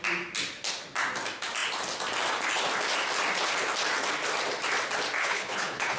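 Audience applauding: a few separate claps at first, swelling into steady applause about a second in.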